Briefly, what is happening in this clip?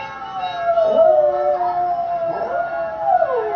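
A miniature pinscher howling along with a dog howling on the television: long, wavering howls that slide up and down in pitch.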